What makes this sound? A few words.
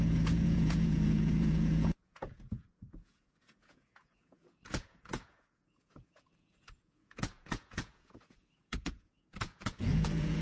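motor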